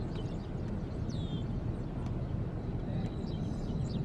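Open-air ambience: a low steady rumble of wind on the microphone, with a bird's short falling chirp about a second in and a thin steady high whistle near the end.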